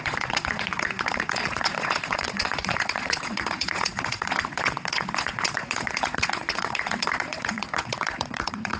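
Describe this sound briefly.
Audience applause.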